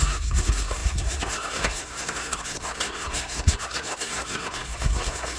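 A hand tool scraping in quick, irregular strokes inside a bolt hole in a car's sheet-metal front panel, breaking up old paint and grime packed in the hole.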